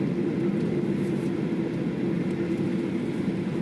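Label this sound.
airplane cabin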